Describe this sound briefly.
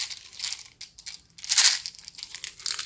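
Hands squeezing, folding and kneading a large mass of slime mixed with foam balls and plastic beads.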